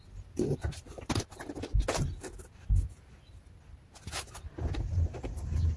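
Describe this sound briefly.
Irregular clicks, taps and soft knocks of hands handling plastic tile-leveling caps and pressing on ceramic floor tiles.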